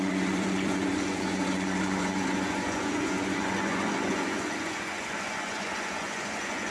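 Right-angle milling head on a double-column vertical machining centre cutting a valve body, a steady low hum of several tones over the hiss of coolant and machine noise. The hum fades out about four and a half seconds in, leaving the steady hiss.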